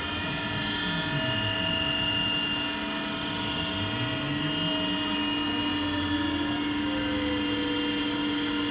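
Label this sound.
milling machine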